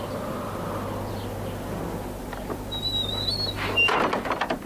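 A door being unbolted and opened: a brief high creak, then a quick run of sharp clacks and knocks from the latch and bolts about four seconds in, over a steady low hum.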